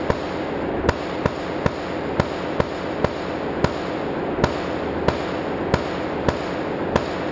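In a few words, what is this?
gunfire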